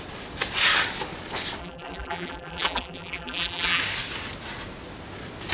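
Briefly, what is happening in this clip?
Sheets of paper rustling and rubbing as they are handled, in several short bursts.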